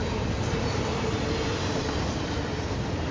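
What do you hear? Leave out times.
CSX freight diesel locomotive horn blowing the close of its grade-crossing signal: a blast, a brief pause.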